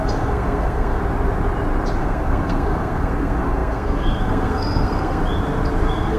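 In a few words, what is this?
ambience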